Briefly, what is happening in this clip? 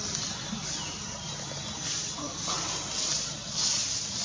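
Steady outdoor background noise.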